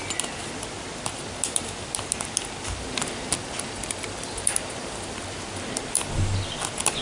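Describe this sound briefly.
Lock picking in an ERA discus padlock's 4-pin cylinder: a hook pick working the pin tumblers under tension. Many sharp little metallic clicks come at an irregular pace.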